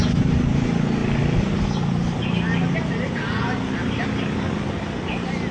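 Electric hair clippers running with a steady buzz while cutting a taper fade at the nape; the buzz slowly grows quieter.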